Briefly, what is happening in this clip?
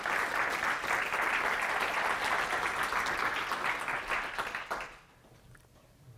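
Audience applauding.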